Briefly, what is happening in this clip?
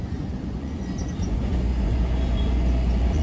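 Steady engine and road noise of a car driving along a city road, with a deep low rumble.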